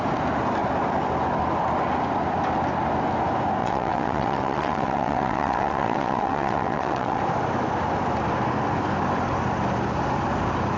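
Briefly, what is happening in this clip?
Steel wheels of a 7.5-inch gauge miniature train rolling steadily along the rails, a continuous rolling rumble with a low steady hum underneath.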